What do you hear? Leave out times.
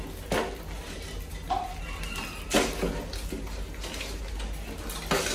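Mice scrabbling over a wooden ramp and a plastic water jug: scattered light taps, clicks and scratches of claws.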